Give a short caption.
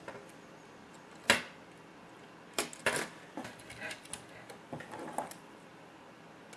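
Sharp plastic clicks of an RC truck's steering servo link ball ends being pressed onto ball studs with pliers, mixed with small tool handling.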